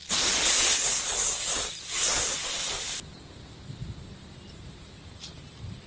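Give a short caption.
Loud sizzling hiss from a small hot iron dosa pan, first in two short spurts.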